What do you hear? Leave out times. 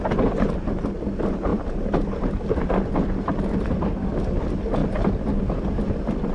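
Mountain bike rolling over a rough trail: tyres on stones and gravel, with a constant clatter of knocks and rattles from the bike over the bumps.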